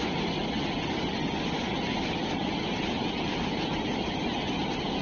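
Fast mountain torrent rushing over boulders: a steady, even rush of white water.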